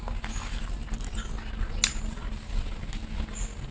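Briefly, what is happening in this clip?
Close-up eating sounds of a person chewing and lip-smacking while eating by hand: irregular wet clicks and smacks, over a steady low rumble.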